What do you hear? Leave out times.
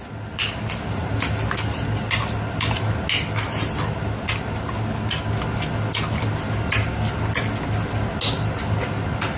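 Close-miked eating.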